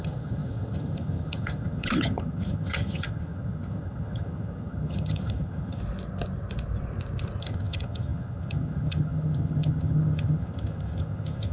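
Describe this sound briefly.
Scattered crackles and snaps as a campfire is being got going.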